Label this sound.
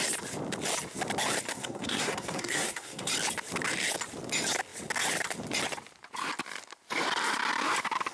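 footsteps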